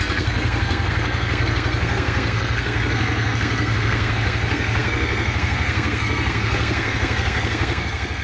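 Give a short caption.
Single-cylinder stationary diesel engine running steadily with a fast, even beat.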